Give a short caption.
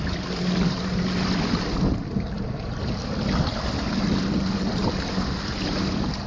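Wind buffeting the microphone over water splashing against the boat's side, as a large striped bass is held in the water and revived before release. A low hum from the idling boat engine comes and goes underneath.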